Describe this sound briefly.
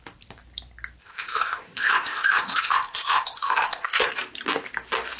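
Close-miked chewing of a mouthful of sea grapes and sushi.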